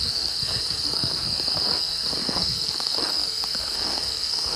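Small quadcopter drone's propellers whining steadily at a high pitch, with faint soft rustles underneath.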